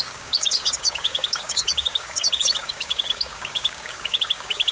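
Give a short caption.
European goldfinch singing: a long run of rapid, high twittering notes that goes on almost without a break.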